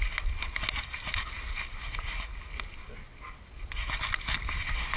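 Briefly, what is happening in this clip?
Knocks, clicks and low rumbling handling noise from a GoPro camera strapped to a dog as it moves.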